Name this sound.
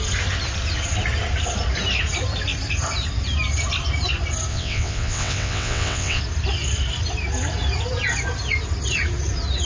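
chicken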